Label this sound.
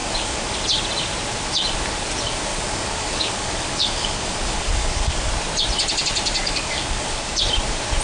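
sparrow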